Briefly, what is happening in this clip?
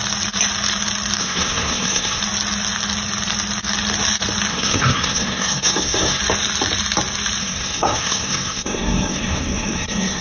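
Vegetables frying in oil in an aluminium kadai, a steady sizzle with a metal spoon scraping and clinking against the pan as it is stirred.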